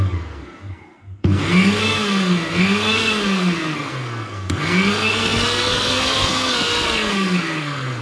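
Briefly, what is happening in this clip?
Maharaja 500-watt mixer grinder's brushed motor, running without a jar.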